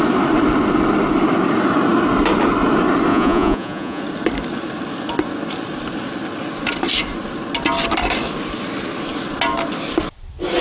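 Prawn masala frying and being stirred in a large metal cooking pan: a steady sizzling scrape. About three and a half seconds in it turns quieter, with a few sharp clinks of the ladle against the pan.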